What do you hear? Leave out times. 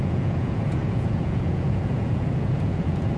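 Airliner cabin noise in flight: the engines and rushing air make a steady, deep rumble, heard from inside the passenger cabin.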